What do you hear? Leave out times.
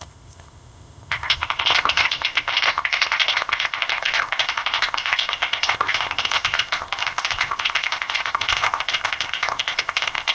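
Fast, continuous typing on an Owlab Mr.Suit mechanical keyboard with KTT FBB F1 switches lubed with Krytox 205g0, GMK doubleshot ABS keycaps and EPT plate foam. A few faint clicks come first.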